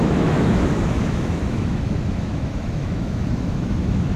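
Ocean surf breaking and washing up a sandy beach, with wind rumbling on the microphone. Loudest at the start, easing off slightly.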